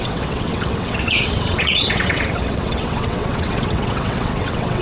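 Steady trickle and flow of a shallow stream, with a few short bird chirps about one to two seconds in.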